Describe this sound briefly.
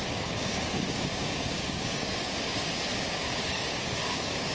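Freight train of Taki 1000 oil tank wagons hauled by a JR Freight EF210 electric locomotive pulling away slowly: continuous running noise of steel wheels on the rails.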